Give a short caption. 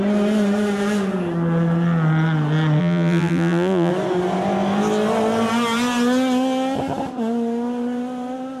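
Rally car engines revving hard as the cars pass one after another, pitch climbing and dropping with throttle and gear changes.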